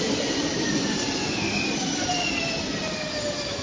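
Electric multiple unit running past the platform: a steady rumble of wheels on rails, with several thin whining tones from its drive that fall slowly in pitch.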